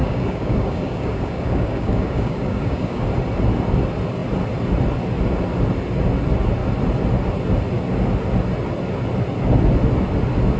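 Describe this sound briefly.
Steady low rumble of road and engine noise from a moving vehicle.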